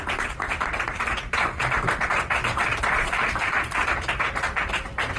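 Small audience applauding with a scattering of individual hand claps, thickest in the middle, thinning out and stopping just before the end.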